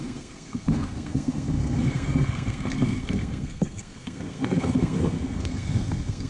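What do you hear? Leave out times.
Wind buffeting the microphone.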